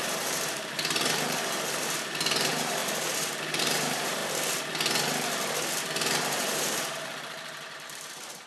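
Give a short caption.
1974 Tecumseh HT35 3.5 hp single-cylinder four-stroke engine running unevenly during carburetor adjustment.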